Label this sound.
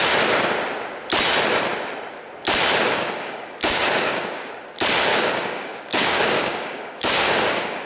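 revolver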